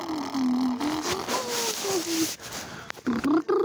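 A person's voice making drawn-out, raspy wordless sounds that slide up and down in pitch, with a few short louder bursts near the end.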